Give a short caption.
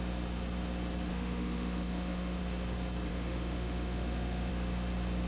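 Steady electrical hum with even hiss and no game sound.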